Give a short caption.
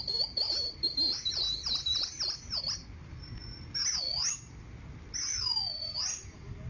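A pigeon flyer's shrill whistles to his circling flock, one after another with short gaps. Some are held and wavering, some warble quickly and some swoop downward.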